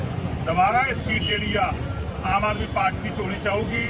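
A man speaking Punjabi in two phrases, over a steady low background rumble.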